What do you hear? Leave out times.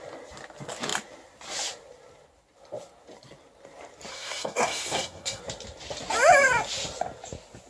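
Alaskan Malamute vocalizing.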